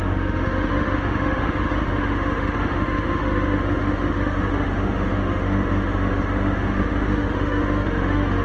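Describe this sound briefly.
Kawasaki Ninja ZX-6R 636 inline-four engine idling steadily.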